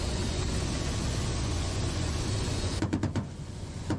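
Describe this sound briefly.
Steady turbine and rotor noise heard inside the cockpit of a Russian attack helicopter in low flight.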